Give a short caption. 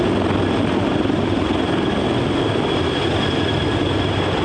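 CH-53 heavy-lift helicopter running, with the turbine engines' high steady whine over the rotor noise. The sound changes abruptly several times.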